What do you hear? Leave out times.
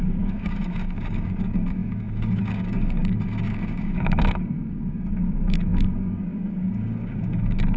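1999 Mazda Miata's 1.8-litre four-cylinder engine running hard at full throttle around an autocross course, its note rising and falling with throttle and gear changes, heard from the open cockpit.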